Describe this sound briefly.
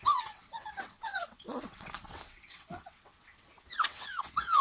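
Young puppies whining and yelping in short, high, falling cries.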